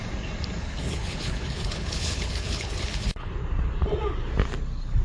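Outdoor background noise with a steady low rumble, broken by a sudden brief dropout about three and a half seconds in and a sharp click about a second later.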